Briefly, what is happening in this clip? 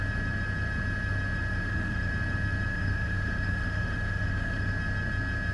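Steady aircraft noise: a low rumble under several constant high whining tones, unchanging throughout.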